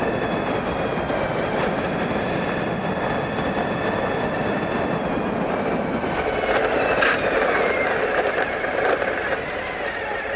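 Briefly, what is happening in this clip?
Suzuki V-Strom 1000 motorcycle's V-twin engine running while riding, a steady whine over a constant rush.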